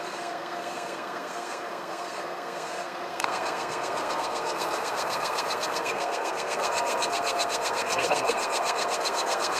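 Horizontal boring mill boring out a steam locomotive stoker engine's cylinder: a steady machine whir, which a few seconds in turns into a rapid, even ticking from the cut played back sped up.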